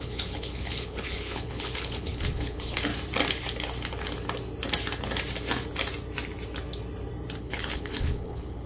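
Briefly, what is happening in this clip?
Paper wrapper being peeled off a stick of butter, crinkling and crackling in many short, irregular bits.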